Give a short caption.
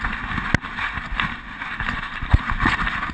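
Muffled rubbing and jostling noise from a GoPro on a dog's harness as the dog moves about, with irregular knocks.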